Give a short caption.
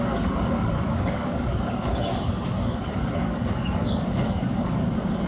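Steady low rumble of outdoor background noise, with a few faint, brief high bird chirps scattered through it.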